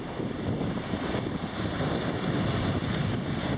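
Wind buffeting the microphone, with small waves washing onto the beach.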